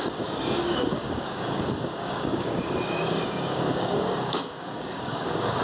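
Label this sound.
meat cleaver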